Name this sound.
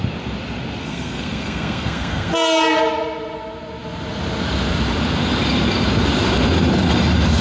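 train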